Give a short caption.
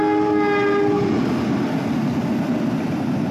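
A diesel locomotive hauling a passenger train passes close by through a station without stopping.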